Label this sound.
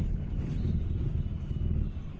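traffic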